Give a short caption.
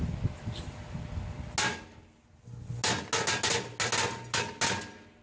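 String of firecrackers exploding inside a microwave oven.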